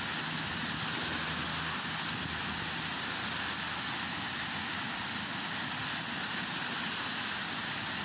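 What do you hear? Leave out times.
Muddy floodwater rushing and churning through a concrete canal: a steady, loud, unbroken rush of turbulent water.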